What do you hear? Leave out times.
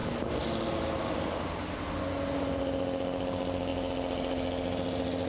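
Engine of a 2005 Nissan Altima SE-R, a 3.5-litre VQ V6, heard from inside the cabin, running steadily while driving.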